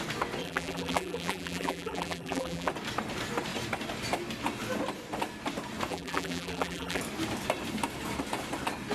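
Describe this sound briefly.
Loaded CSX covered grain hopper cars rolling past on jointed track: a steady rumble with continual clickety-clack of wheels over rail joints.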